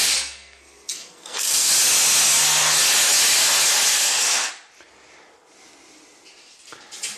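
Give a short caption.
Cordless drill boring into pumice-block masonry through a metal drywall profile for wall plugs.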